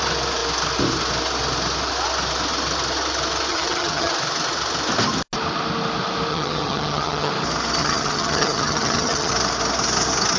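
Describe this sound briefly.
Heavy diesel engines of an excavator and dump trucks running steadily.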